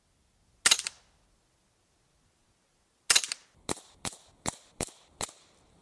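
Moderated CZ Scorpion EVO 3 S1 .22 LR semi-automatic carbine firing RWS subsonic rounds. One shot comes about half a second in, then six rapid shots about a third of a second apart, the action cycling each time without a stoppage.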